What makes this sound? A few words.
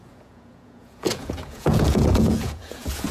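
cardboard box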